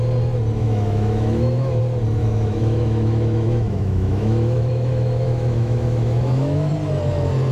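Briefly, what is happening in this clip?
Supercharged Yamaha YXZ1000R side-by-side's three-cylinder engine running under throttle, its pitch rising and falling several times as the driver accelerates and eases off.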